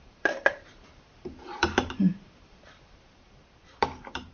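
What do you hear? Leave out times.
A metal spoon clinking and scraping against a blender jar as thick homemade mayonnaise is scraped out into a bowl.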